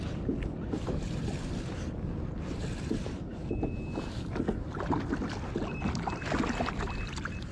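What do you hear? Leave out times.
Wind buffeting the microphone over water washing around a kayak on a choppy sea.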